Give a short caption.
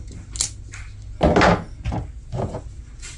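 Off-camera handling noises: a sharp click.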